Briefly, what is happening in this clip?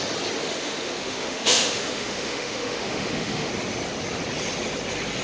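Heavy rain falling steadily, with vehicles splashing through floodwater on the road.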